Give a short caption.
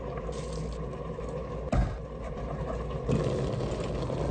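Kitchen food-prep sounds: a knife knocks sharply on a wooden cutting board, in several clusters of single knocks.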